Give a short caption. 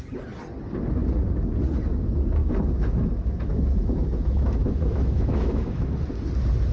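Mack log flume boat on its ride: heavy wind buffeting the microphone during the run down.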